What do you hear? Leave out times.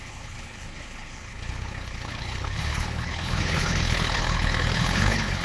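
Farm tractor's diesel engine working a front-mounted dozer blade to push and spread loose dirt.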